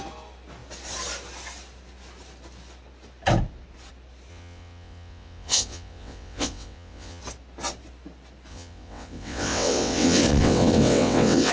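Handling noises in a small room: a few scattered sharp knocks and clicks, then a couple of seconds of rustling with one heavy thump near the end.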